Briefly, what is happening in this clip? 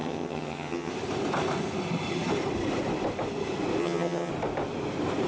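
A JR Kyushu 813-series electric train moving off along the platform.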